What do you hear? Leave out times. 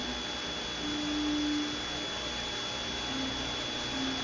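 Homemade multi-disc magnet rotor spinning on its shaft, a steady whirring hiss with one constant high whine, ending abruptly.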